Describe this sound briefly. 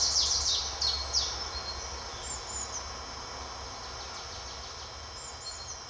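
Woodland birdsong.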